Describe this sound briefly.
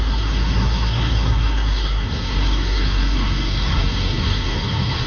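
Cabin sound of an LDV G10 van's turbocharged petrol engine on the move: a steady low drone with a thin, high whistle running over it, the noise the owner finds annoying.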